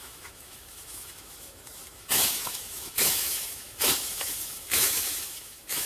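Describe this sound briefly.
Tall grass and leafy stems swishing as someone walks through them.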